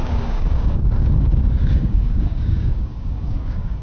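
Wind buffeting the camera's microphone: a loud, uneven low rumble.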